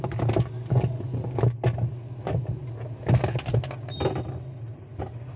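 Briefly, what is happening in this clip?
Screwdriver working the centre screw of a top-loading washing machine's plastic pulsator to unscrew it: irregular sharp metal clicks, knocks and scrapes, over a steady low hum.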